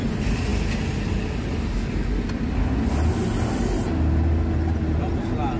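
Steady engine and road rumble inside the cab of a large vehicle driving in traffic, with the low engine drone swelling about four and a half seconds in.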